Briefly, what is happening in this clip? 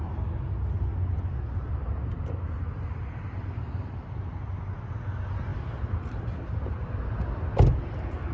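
A steady low rumble of outdoor noise on the microphone.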